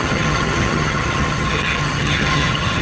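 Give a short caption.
Steady outdoor background noise.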